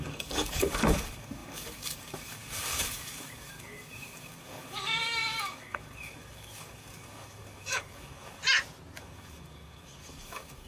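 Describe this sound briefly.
Goat bleating.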